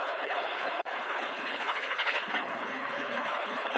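Race car's engine and drivetrain running under way, heard from inside the stripped, roll-caged cabin as a steady drone, with a short burst of rapid rattling about two seconds in.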